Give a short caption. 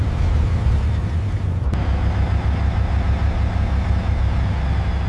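Tank engine running with a deep, steady rumble.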